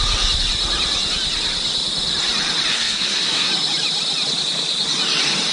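Steady high-pitched insect chirring, as of crickets at dusk, with a faint low rumble that fades out in the first second.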